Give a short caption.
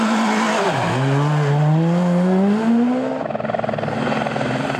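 Rally cars, among them a Ford Fiesta RRC and a Mitsubishi Lancer Evolution IX, passing one after another while accelerating hard: turbocharged four-cylinder engines revving up through the gears, the pitch dropping sharply at each upshift.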